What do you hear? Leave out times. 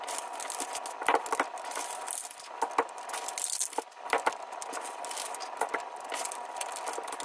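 Clear tape being pulled and torn from a desk dispenser, with paper crinkling as strips of tape are pressed over coins on a paper airplane.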